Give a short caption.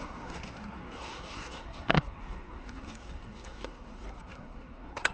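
Handling noises in a car's boot: rustling of a nylon bag with scattered knocks and clicks of hard plastic as a spare-bulb kit is taken out.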